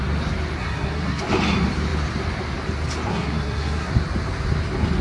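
Diesel engines of a SANY GR215 motor grader and a dump truck running on a road-building site, a steady low drone, with a brief louder rush about one and a half seconds in.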